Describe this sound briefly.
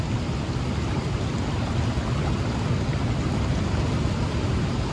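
Rushing water of a fast-flowing, ice-cold mountain stream, a steady even rush of noise.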